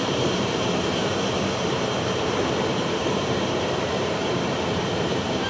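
Steady airport background noise: an even drone and hiss with no distinct events.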